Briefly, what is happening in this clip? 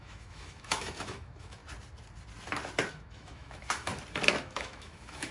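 Scissors snipping through the plastic ties and foam wrap packing an electric bike.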